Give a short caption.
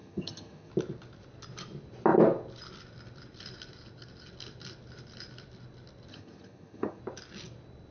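Small metallic clicks and clinks of a steel nut, washers and bolt being unthreaded and pulled out of a tiller clutch drum and bearing.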